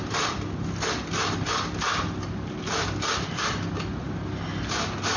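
Half a lemon rubbed up and down a stainless steel box grater to take off the zest: a run of short scraping strokes, about two to three a second, with a couple of brief pauses.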